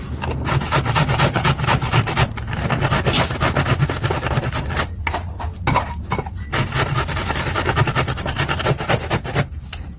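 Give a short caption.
Zucchini being grated on a Sunkist box grater's metal face.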